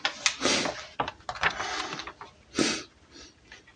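Handling noise: a scatter of short rustles and light knocks as things on a table are moved, the loudest a brief rustle near the middle.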